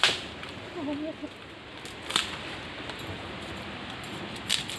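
Dry sticks cracking and snapping as firewood is gathered: three sharp cracks, one near the start, one about two and a half seconds in and one near the end.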